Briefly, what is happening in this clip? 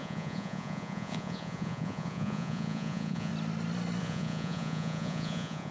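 Motorcycle engine running at low speed as the bike is ridden slowly through a tight turn.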